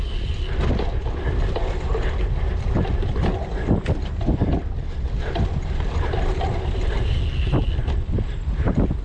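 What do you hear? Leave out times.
Wind buffeting the microphone on a cyclocross bike ridden fast over bumpy grass. Many short knocks and rattles come from the bike hitting the rough ground, and a faint high-pitched tone comes and goes several times.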